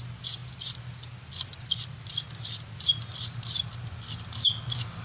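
Hex key turning the pad retaining pin into a dirt bike's front brake caliper: a run of light metallic clicks, about three a second and uneven, the sharpest near the end.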